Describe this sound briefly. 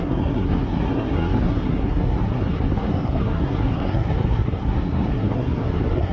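Helicopter in flight: a steady, loud, unbroken noise of rotor and engine, heaviest in the low range.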